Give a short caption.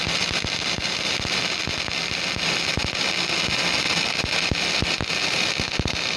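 Wire-feed welding arc burning steadily: a continuous crackling sizzle broken by frequent sharp pops as spatter flies from the weld.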